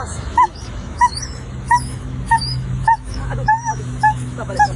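A sick, maggot-infested dog whimpering in distress: a string of short, high cries, about two a second.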